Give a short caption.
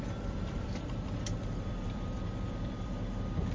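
Inside the cab of a Class A motorhome under way.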